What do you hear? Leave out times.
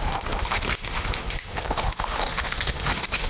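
Close-up eating sounds: chewing and mouth clicks in a dense, unbroken stream of quick clicks.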